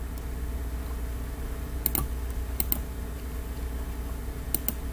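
Computer mouse clicking: a single sharp click at the start, then three quick double clicks, two close together about two to three seconds in and one near the end, over a steady low electrical hum.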